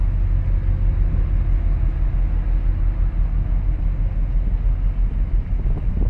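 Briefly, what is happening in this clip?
Steady low wind rumble buffeting the microphone.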